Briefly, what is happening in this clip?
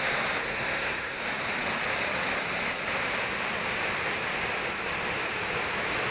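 A small waterfall pouring down rock ledges into a shallow pool: a steady rush of falling and splashing water.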